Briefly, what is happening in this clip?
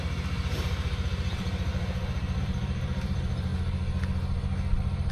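A steady low drone with a fine, rapid, even pulse, like an engine running at a constant speed.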